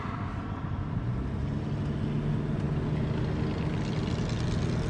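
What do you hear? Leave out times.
Car interior road noise while driving: steady tyre and engine noise.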